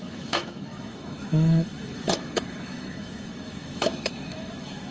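Kitchen knife slicing through kinetic sand, the blade tapping sharply against the table at the end of each cut, five taps in all, some in quick pairs. A short low hum sounds about one and a half seconds in.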